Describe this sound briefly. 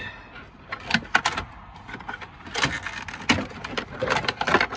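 Plastic dashboard panel and wiring connectors clicking, knocking and rattling as the panel's clips are worked loose by hand.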